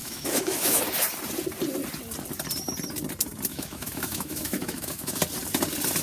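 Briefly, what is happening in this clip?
Tippler pigeons cooing steadily in a loft.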